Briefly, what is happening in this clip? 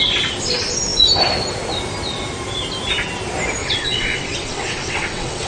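Birds chirping and calling: many short, high chirps from small birds scattered throughout, with occasional short lower-pitched calls, over a steady faint background hiss.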